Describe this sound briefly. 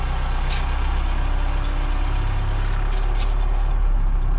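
Cat wheel loader's diesel engine running steadily at idle, heard from inside the cab, with a few short clanks over it.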